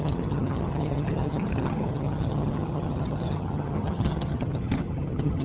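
Hard-shell suitcase wheels rolling over paving stones: a steady, loud rumble with scattered small clicks and knocks.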